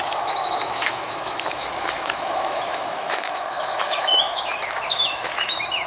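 Songbirds singing: a run of quick high trills and short whistled, down-slurred notes, over steady background noise.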